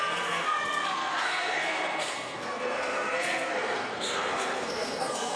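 A handball bouncing on the wooden court as a player dribbles, with players' shouts and calls echoing around the sports hall.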